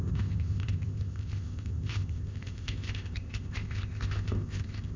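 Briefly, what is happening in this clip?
Scattered small clicks and crinkles as an oil-sample bottle is wrapped in absorbent pad and fitted into a plastic mailing tube, over a steady low electrical hum.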